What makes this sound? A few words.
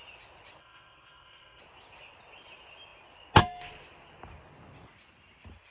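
air rifle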